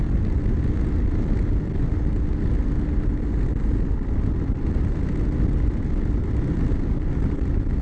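Royal Enfield Thunderbird single-cylinder engine running steadily at highway cruising speed, under a dense low rumble of wind and road noise.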